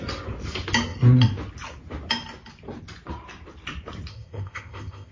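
Metal spoons clinking and scraping against bowls while eating: a steady scatter of light clicks, a few of them ringing briefly.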